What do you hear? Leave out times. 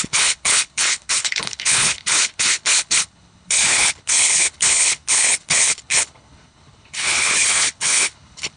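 Aerosol spray paint can hissing as it sprays paint coats onto cast metal pump parts.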